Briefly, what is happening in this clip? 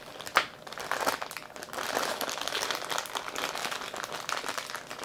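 Thin clear plastic bag crinkling and crackling as gloved hands work it open.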